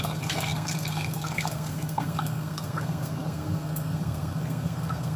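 Milk poured from a glass bottle into a steel pot of hot flour-and-ghee roux, dripping and splashing with small plinks mostly in the first two seconds. A wooden spoon then stirs the thickening béchamel. A steady low hum runs underneath.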